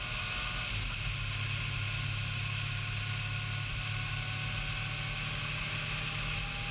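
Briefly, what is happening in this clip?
Road vehicle cruising at steady speed: a low engine hum under loud wind rushing over the camera mounted on its bodywork.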